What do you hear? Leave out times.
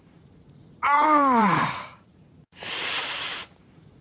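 A person's voice in a repeating loop.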